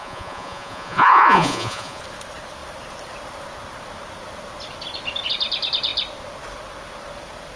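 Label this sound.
dog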